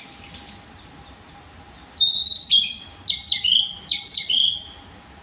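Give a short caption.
Male narcissus flycatcher singing from a perch.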